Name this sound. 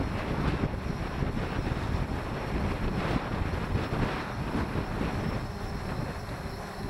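wind noise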